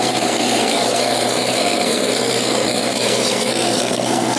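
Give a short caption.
Sonalika 750 tractor's diesel engine running hard under heavy load, dragging a sack-weighted disc harrow through deep sand with its front wheels lifting.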